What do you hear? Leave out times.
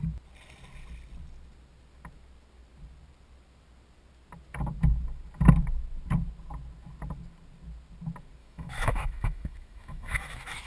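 Water splashing and knocking against a Hobie Adventure Island kayak's plastic hull, with gear clattering, in several loud clusters separated by quieter stretches.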